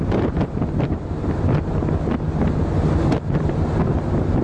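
Wind buffeting the microphone in gusts, with repeated sharp pops over a low rumble.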